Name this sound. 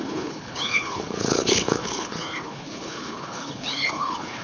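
cat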